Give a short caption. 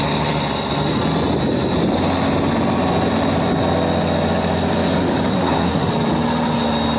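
Tatra 815 6x6 trial truck's air-cooled diesel engine working hard as the truck climbs a steep sand bank.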